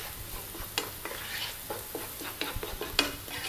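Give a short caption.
Wooden spoon stirring and scraping chopped onion and garlic with turmeric around a frying pan in hot oil.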